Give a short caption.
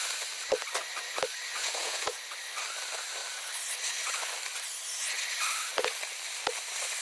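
Oxy-fuel gas cutting torch hissing steadily as it cuts steel stops off a bucket.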